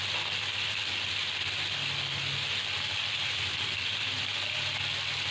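Chicken pieces frying in hot oil in a pan, with a steady sizzle.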